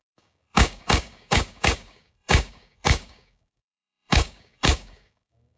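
Pistol fired eight times from the prone position in four quick pairs, two shots on each target in an IPSC practical-shooting stage. The shots within each pair are about a third to half a second apart, with roughly a second between pairs.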